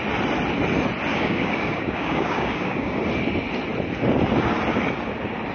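Inline skate wheels rolling on pavement at speed, a steady rushing noise that swells about once a second with each skating stride, mixed with wind buffeting the microphone.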